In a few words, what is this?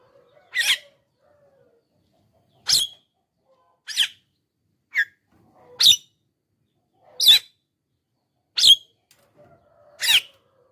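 myna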